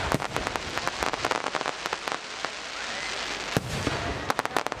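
Aerial fireworks display: shells bursting in a continuous run of sharp bangs and crackling, with a quick volley of reports near the end.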